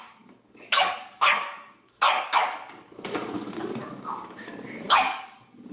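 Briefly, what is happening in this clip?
Young white bulldog barking in short, sharp yaps, about nine in all.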